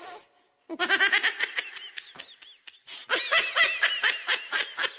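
A person laughing in two bouts of rapid 'ha-ha-ha' pulses, the second bout louder.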